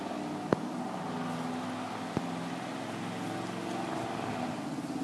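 A motor running steadily, a hum made of a few held tones, with two short sharp clicks, about half a second in and near two and a half seconds in.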